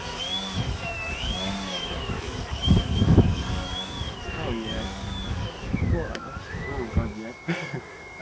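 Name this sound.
RC airplane motor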